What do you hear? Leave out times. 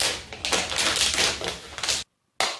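Dark chocolate bar's wrapper crinkling and rustling in dense, irregular crackles as it is peeled off by hand.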